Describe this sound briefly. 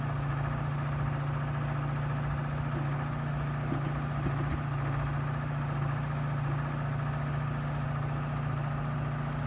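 Diesel excavator engine idling steadily.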